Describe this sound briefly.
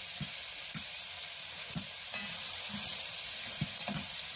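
Food sizzling in a frying pan on a wood-burning stove, stirred with a utensil that scrapes and taps against the pan. A steady hiss runs under many small clicks and knocks.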